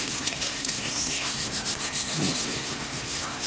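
A hand rubbing a Cairn terrier's belly fur: quick, repeated scratchy brushing strokes.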